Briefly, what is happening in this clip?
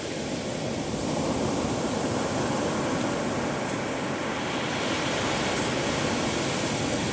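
Surf breaking on a sandy beach.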